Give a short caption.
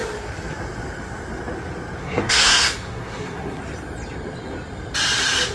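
Compressed air venting from a train in three sudden bursts of hiss.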